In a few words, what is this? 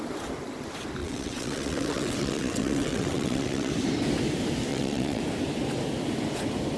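ocean surf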